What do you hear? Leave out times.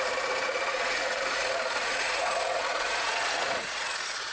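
Corded jigsaw cutting across a 1x3 soft pine board, the motor and reciprocating blade buzzing steadily.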